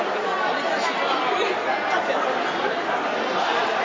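Indistinct chatter of many spectators talking over one another, at a steady level.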